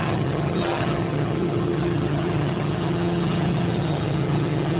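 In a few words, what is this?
lawn mower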